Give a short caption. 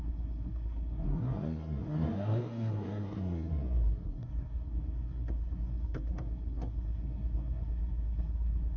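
Ford Galaxy 1.9-litre turbo-diesel idling, heard from inside the cabin.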